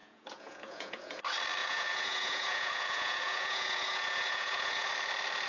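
Milling machine running a small end mill through an aluminium bar. The sound starts suddenly about one and a half seconds in and is loud and steady, with two high steady tones over a dense rushing noise. Before it, only faint clicks of handling.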